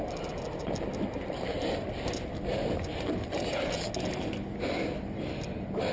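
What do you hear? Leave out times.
Wind rumbling on a body-worn action camera's microphone, with scattered scuffs and knocks of shoes and hands on a steel ladder and concrete ledge as a climber steps off the top rungs onto the platform.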